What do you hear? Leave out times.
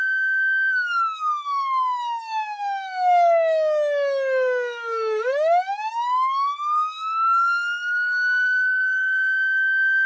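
Police car siren wailing in slow cycles.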